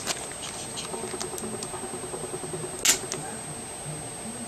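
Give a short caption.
Spyderco folding knives being handled: sharp clicks, about seven spread over the stretch, of blades snapping open and shut, with soft rustling from handling in between.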